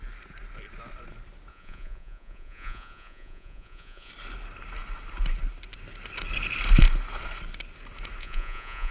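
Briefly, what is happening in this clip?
Skis scraping and swishing over snow on a steep descent, in uneven surges.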